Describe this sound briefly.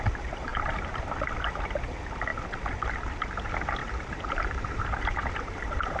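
Shallow mountain creek babbling over rocks: a steady rush of water dotted with many small splashes and trickles.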